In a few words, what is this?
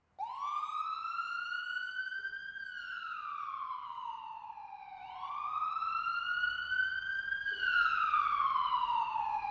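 siren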